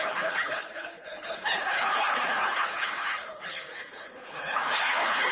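Sitcom laugh track: a studio audience laughing in waves. It swells three times, near the start, around the middle and again near the end.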